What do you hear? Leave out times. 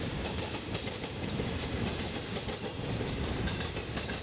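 Wheels of a BNSF piggyback intermodal freight train banging hard over a railroad diamond crossing in a continuous, rapid rhythm as car after car rolls across.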